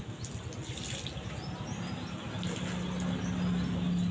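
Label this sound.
machete, vehicle engine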